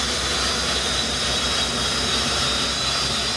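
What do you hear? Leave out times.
Turbine engine of a Mystic racing powerboat idling at docking speed: a steady jet-like whine with a high whistle.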